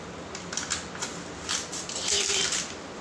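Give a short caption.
Baking paper rustling and crinkling in short, irregular bursts as hands pull and fold it around a baked cake.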